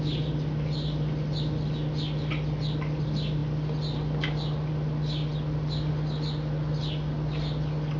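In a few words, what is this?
animal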